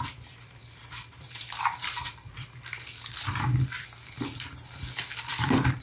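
Hands kneading sticky cassava-starch and corn-flour dough with a raw egg in a metal bowl: soft wet squelching with occasional knocks, two louder squelches about halfway through and near the end.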